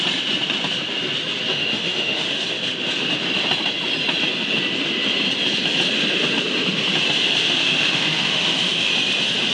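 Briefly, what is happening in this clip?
Freight train cars (boxcars, tank cars and centerbeam flatcars) rolling steadily past on the rails, a continuous wheel rumble with a steady high hiss over it.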